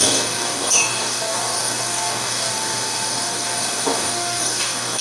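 Metal surgical instruments (needle holder and suture scissors) clicking and clinking three times, at the start, about a second in and louder near the end, over a steady hiss.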